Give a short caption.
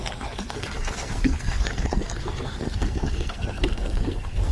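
Lake water churning and splashing as a topwater musky lure is swept in a figure eight right beside the boat, with scattered small ticks and knocks.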